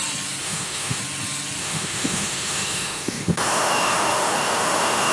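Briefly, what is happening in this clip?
An angle grinder with a sanding disc running while it grinds over an epoxy-resin-and-wood tabletop.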